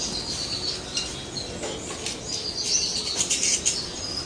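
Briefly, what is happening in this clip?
Small songbirds chirping and twittering in short, quick bursts, on and off.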